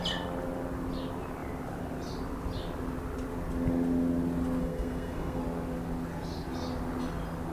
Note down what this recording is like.
Planes, flies and birds all buzzing around. Zoom H4n